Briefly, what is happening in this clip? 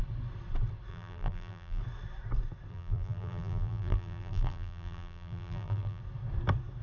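A low steady rumble on a body-worn camera's microphone.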